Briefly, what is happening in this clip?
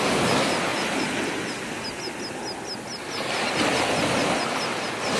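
Small waves washing onto a beach, the wash swelling and ebbing.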